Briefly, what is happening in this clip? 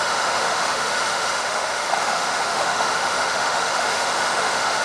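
BMW F800GS parallel-twin engine running at a steady cruising speed, mixed with a constant rush of tyres on loose gravel and wind.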